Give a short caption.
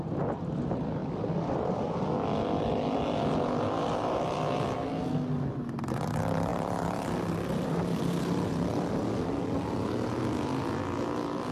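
Several racing lawn tractors' small engines running hard around a dirt oval, their pitch rising and falling again and again as they come round and pass by.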